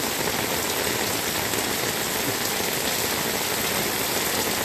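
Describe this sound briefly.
Heavy downpour drumming steadily on clay roof tiles and splashing on the wet ground, a dense even hiss.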